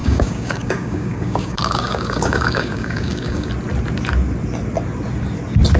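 Hot water being poured into small plastic containers, from a plastic measuring cup and from a metal pot. There is a sharp knock about half a second in and a heavier dull thump near the end.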